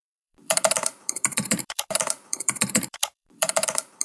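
Computer keyboard typing: quick runs of key clicks in several bursts with short pauses between them, starting about half a second in.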